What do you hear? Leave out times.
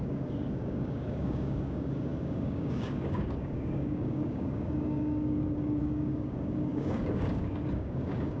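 Crawler bulldozer's diesel engine running steadily under load while its rear ripper tears through hard ground, with irregular clanks and knocks from the tracks and ripper.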